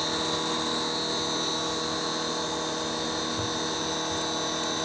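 Steady electrical hum made of several constant tones, with one soft knock about three and a half seconds in.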